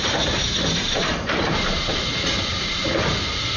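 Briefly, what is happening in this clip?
Irregular metal clanks, taps and rattles of parts and tools being handled on a 1927 Ford Model T's engine bay, with no engine running.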